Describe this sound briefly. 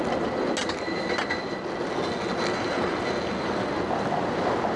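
Steady city street noise of traffic rumble, heard from a bicycle.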